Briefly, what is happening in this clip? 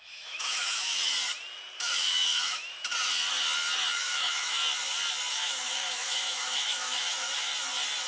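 Hercules HCB61P 20-volt brushless angle grinder with a 36-grit ceramic disc grinding a bevel on quarter-inch steel plate.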